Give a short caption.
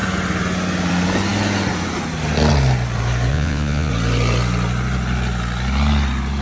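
Land Rover Discovery 2 Td5's five-cylinder turbodiesel running at low speed as it crawls over a rocky track, with tyres crunching on loose stone.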